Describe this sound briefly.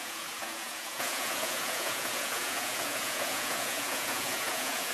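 A small rocky forest stream and waterfall rushing steadily. The level jumps up and down abruptly a few times.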